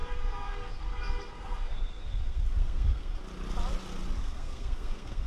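A long horn blast with a steady multi-note tone, broken briefly about half a second in and stopping about one and a half seconds in, over heavy wind rumble on the microphone.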